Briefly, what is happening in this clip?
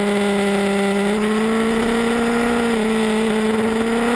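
Yamaha R1 sport bike's inline-four engine running hard under load, its note rising and falling through the corners with wind rush over the onboard microphone.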